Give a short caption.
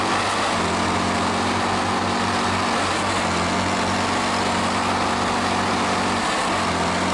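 Tatra 8x8 trial truck's diesel engine running hard under load as the truck strains, stuck nose-down in deep mud.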